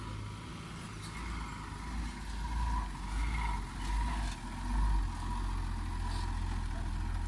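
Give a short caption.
Diesel engine of a loaded dump truck driving across rough ground.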